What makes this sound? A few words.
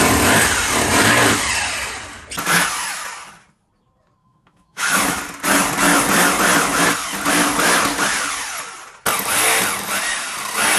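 hammer drill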